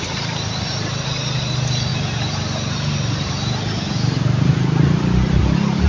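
Shallow river water flowing and rushing over rocks, with low wind buffeting on the microphone that grows stronger near the end. A faint thin high tone sits above it and stops about halfway through.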